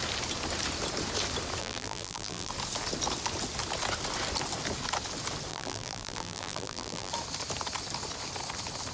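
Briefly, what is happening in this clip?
Horses' hooves clopping on a dry, stony track amid the footsteps of a marching column, a dense run of many overlapping clops and crunches.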